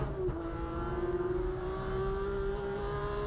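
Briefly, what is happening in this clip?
Porsche 911 GT3's naturally aspirated flat-six at full throttle on track, heard from inside the car.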